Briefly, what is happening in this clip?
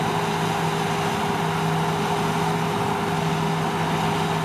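Claas Lexion 750 combine harvester running under load while cutting winter barley: a steady engine and threshing drone with a constant low hum.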